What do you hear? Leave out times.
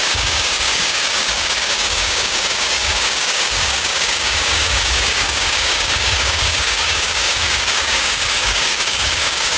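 Steady rushing of Cascade Falls' water, a hiss that grows gradually louder, with irregular low thumps underneath.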